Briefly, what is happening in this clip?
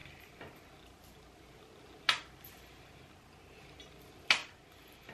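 Sharp plastic clacks from a flat iron being handled while straightening hair.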